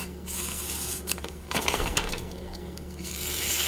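Vosteed 8-inch chef knife slicing down through a hanging sheet of glossy magazine paper: a quiet hissing cut with some paper rustle, growing louder near the end. A paper-slicing sharpness test, where a quiet cut is the sign of a sharp edge.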